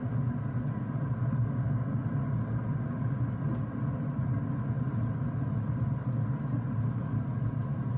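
Steady hum of a Rec Tec pellet grill's fan running, with a faint high tick twice.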